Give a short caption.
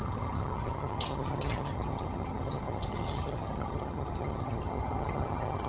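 Aquarium water trickling and bubbling steadily.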